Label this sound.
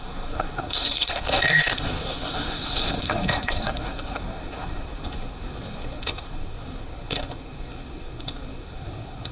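keys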